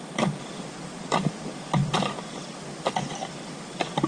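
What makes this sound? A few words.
hand tool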